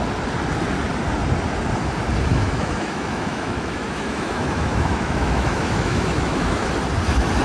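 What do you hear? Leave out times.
Sea waves washing onto the beach, the surf swelling now and then, with wind buffeting the microphone.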